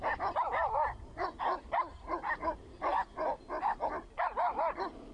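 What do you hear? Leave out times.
Several large shepherd dogs barking over and over, their barks overlapping in quick runs.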